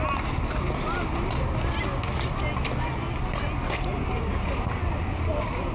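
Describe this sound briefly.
Ambience of a youth football match: distant children's voices and shouts from the pitch, with a few sharp knocks of the ball being kicked at irregular moments, over a steady low rumble.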